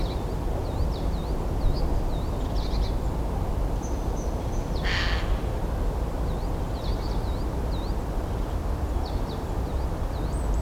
open field between Berlin Buch, Panketal and Hobrechtsfelde. The areas around were used as disposal for Berlin's wastewaster over decades.
(Sony PCM D50)